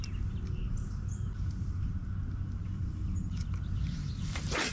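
Outdoor ambience: a steady low rumble, a sharp click just at the start, and a brief swishing rustle near the end.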